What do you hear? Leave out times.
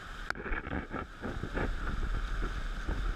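Running canyon stream water with many sharp knocks and a low rumble that comes and goes.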